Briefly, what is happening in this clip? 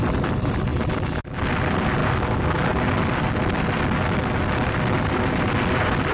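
Wind rushing over the microphone and a motorcycle engine running while riding at road speed.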